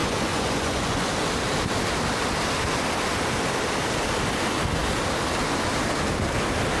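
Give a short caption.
Pacific Ocean surf breaking and washing up the sand, a steady rush of noise.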